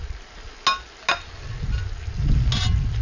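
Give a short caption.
Chicken thighs sizzling in a cast-iron Dutch oven over a rocket stove, with several sharp clinks of metal tongs against the pot as the pieces are arranged. A low rumble swells and fades underneath.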